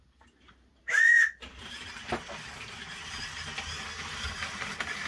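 A whistle blown once in a short, shrill blast about a second in, the signal for the model train to depart. It is followed by the quiet, steady running of a Hornby model train on its track, slowly growing louder.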